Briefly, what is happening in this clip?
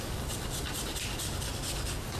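A chocolate bar being grated on a microplane.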